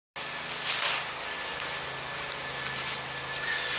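Insects trilling outdoors in one steady high pitch, starting abruptly a third of a second in, with a single sharp click about a second in.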